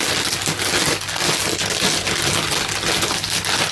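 Clear plastic bag around a folded T-shirt crinkling irregularly as hands grip and handle it.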